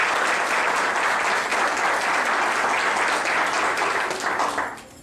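Audience applauding loudly and steadily, dying away about four and a half seconds in.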